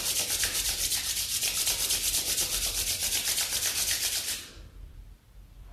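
Palms rubbed briskly together to build warmth, a quick rhythmic back-and-forth rubbing with several strokes a second. It stops abruptly about four and a half seconds in as the hands come to rest.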